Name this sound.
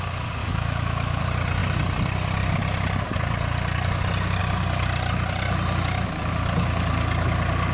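tractor engine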